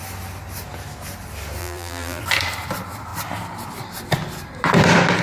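Screws being worked out of a suitcase's spinner-wheel mount from inside the hard shell with a screwdriver: faint scraping, a sharp knock about two and a half seconds in, and a louder burst of knocking and rattling about four and a half seconds in.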